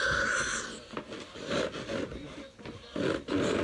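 Handling noise from a phone being moved and set down: rustling and scraping with a few light bumps, loudest at the start and again near the end.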